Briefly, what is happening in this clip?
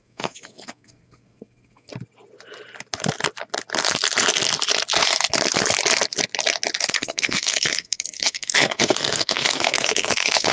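A Yu-Gi-Oh! booster pack wrapper crinkling and being torn open by hand.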